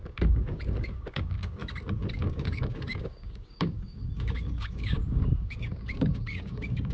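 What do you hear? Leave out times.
Hand tape roller being worked over ZIP System flashing tape on a window sill, giving a low rolling rumble under a dense, irregular crackle of clicks as the tape is pressed down.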